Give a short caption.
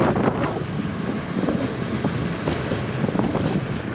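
On-board sound of a KTM 250 Adventure's single-cylinder engine running on a bumpy dirt track, largely buried under wind buffeting the camera's microphone, which rises and falls in gusts.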